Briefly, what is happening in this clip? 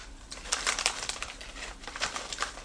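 Crunchy pork rinds being chewed, a rapid crackle of small crunches.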